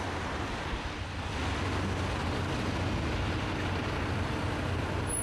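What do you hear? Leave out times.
Road traffic on a wet road.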